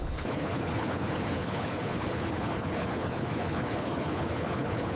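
Industrial machinery running in a steady, rushing wash of noise, with a deep rumble that drops away about half a second in.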